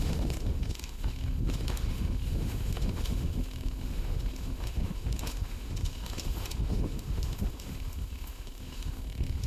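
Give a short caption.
Mountain bike riding down a rocky trail: a dense rumble of tyres over stones, with frequent rattles and knocks from the bike and wind on the microphone.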